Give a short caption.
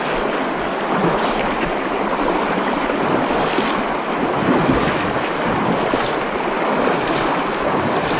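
Mountain creek rushing over rocks close by, a loud, steady water noise, with occasional short sharp knocks.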